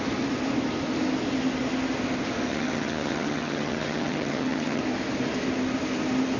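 Steady background noise of a large indoor shopping and entertainment hall: a constant low hum under an even hiss.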